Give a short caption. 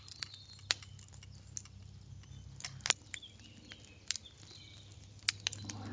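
Irregular sharp clicks and crackles throughout, with a bird chirping a few times.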